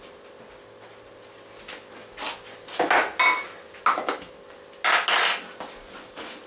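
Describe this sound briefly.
Dishes and kitchen utensils being handled: scattered clinks and knocks of cups, spoons and bowls, with a few short scraping or rustling stretches while the yeast is measured and mixed.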